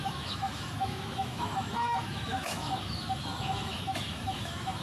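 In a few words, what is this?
bird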